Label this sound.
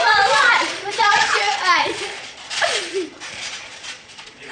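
children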